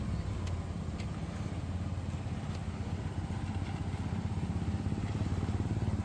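An engine running steadily close by with a fast, even pulse, growing a little louder in the second half.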